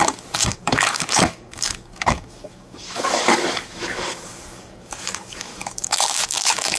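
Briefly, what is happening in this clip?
A cardboard hobby box of 2021-22 Upper Deck Series Two hockey cards being opened and its card packs torn open by hand.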